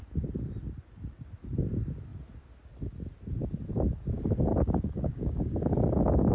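A steady high drone of insects, with a few short high chirps over it. Wind buffets the microphone in irregular gusts that grow stronger in the second half.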